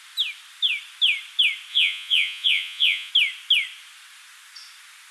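Red-bellied woodpecker calling a series of about ten short notes, about three a second, each sliding sharply down in pitch.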